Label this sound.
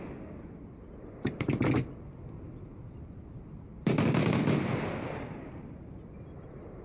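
fireworks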